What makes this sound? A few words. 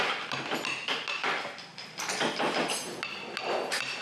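axe chopping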